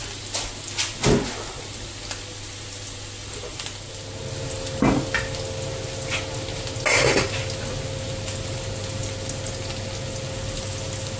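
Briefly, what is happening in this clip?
Food frying in a pan on the stove, sizzling steadily.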